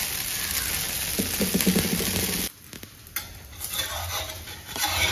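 Uthappam sizzling on a hot dosa griddle, a steady frying hiss. It cuts off abruptly about two and a half seconds in, leaving quieter kitchen sounds.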